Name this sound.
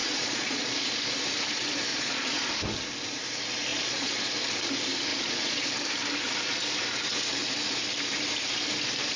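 faucet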